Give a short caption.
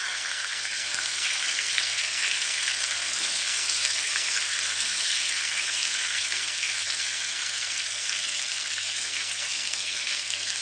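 Chicken-mince seekh kebabs shallow-frying in hot oil in a frying pan: a steady sizzle.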